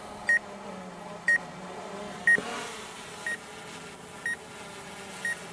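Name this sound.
drone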